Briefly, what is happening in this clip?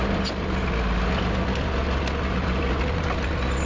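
Small crawler tractor's engine running steadily as it works to shift a building.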